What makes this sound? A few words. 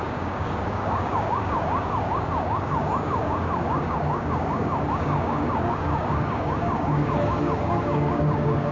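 siren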